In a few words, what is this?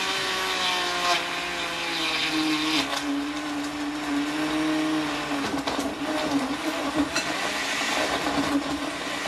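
blender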